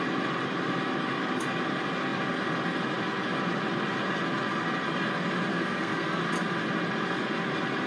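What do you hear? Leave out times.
Air fryer fan running with a steady, even hum while it cooks at 400 degrees.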